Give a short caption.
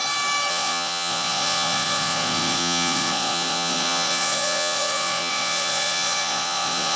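CNC router spindle carving a relief pattern into a wooden board: a steady whine at several fixed pitches over the hiss of the bit cutting through the wood.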